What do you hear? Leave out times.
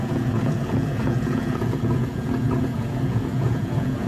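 Electric meat grinder running steadily, its motor humming as it crushes chocolate-coated ice cream cones and extrudes them through the mincing plate.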